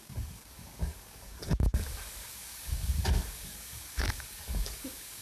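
Handling noise: a string of irregular low thumps and bumps as stuffed toys are moved about against the recording phone, the loudest about one and a half seconds in.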